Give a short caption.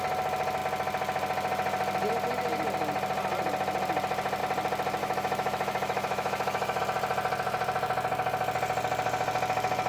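Four-stroke diesel test-bed engine running steadily under a dynamometer load that is being raised, its speed easing from about 1715 to 1650 rpm. A steady high-pitched tone runs through the engine noise.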